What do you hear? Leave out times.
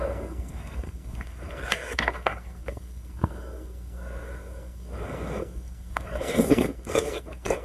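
Close-miked chewing of chewy rice cakes in a creamy, cheesy sauce.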